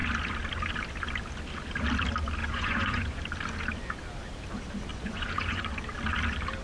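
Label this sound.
water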